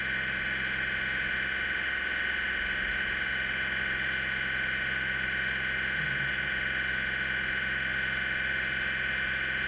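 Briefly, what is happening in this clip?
A fire tanker's engine running steadily with a high whine.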